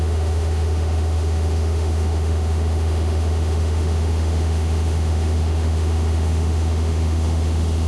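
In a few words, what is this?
light aircraft engine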